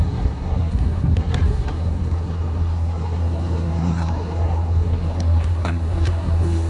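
A steady low hum of a running engine, with a few light clicks.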